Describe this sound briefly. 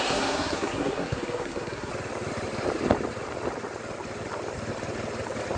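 Tata 916 bus's 3.3-litre four-cylinder diesel engine running while the bus drives along, heard from inside the driver's cab.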